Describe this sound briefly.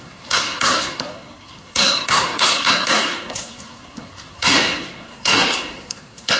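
Wood chisel being struck repeatedly to chop into old elm.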